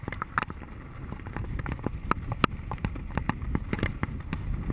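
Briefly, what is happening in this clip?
Mountain bike riding fast down a dirt track: tyres rumbling over the dirt and wind buffeting the microphone, with frequent sharp clicks and rattles from the bike over bumps.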